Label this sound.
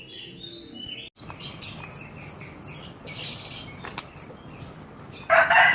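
rooster, arc welder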